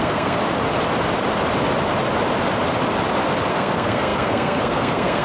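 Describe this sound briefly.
Steady rushing of flowing water, an even hiss with no distinct splashes.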